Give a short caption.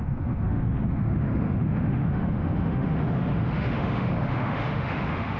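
Airbus A320-214 landing.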